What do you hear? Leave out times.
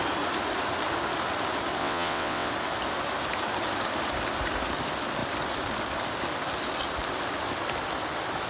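A steady hiss of outdoor background noise with a few faint scattered clicks.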